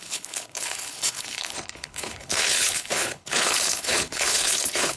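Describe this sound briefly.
Crunchy bead-filled slime squeezed by hand, crackling and popping.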